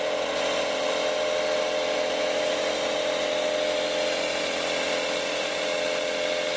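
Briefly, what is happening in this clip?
Porter-Cable industrial belt sander running steadily, its motor and belt giving an even mechanical hum with a constant whine.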